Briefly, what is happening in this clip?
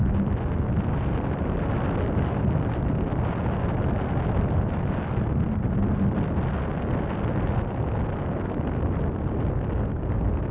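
Steady low rumble of wind buffeting the microphone of a camera mounted on the outside of a moving car, mixed with the car's road and engine noise.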